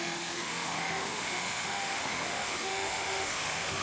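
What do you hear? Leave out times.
Small petrol engine on a homemade flatbed cart running under load as the cart drives off, its pitch rising and falling again and again with the throttle.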